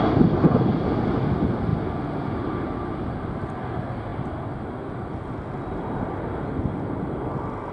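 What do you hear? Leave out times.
Boeing 747-400 freighter's four turbofan engines at takeoff thrust as it lifts off and climbs away: whining engine tones fall in pitch as it passes.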